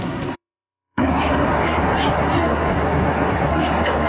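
Shop background noise, cut off suddenly by about half a second of dead silence, then the steady, loud, deep cabin noise of a jet airliner in flight.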